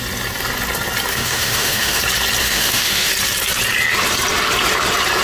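Marinated steak sizzling in a pan of hot oil and marinade, a steady hiss with fine crackle that grows gradually louder.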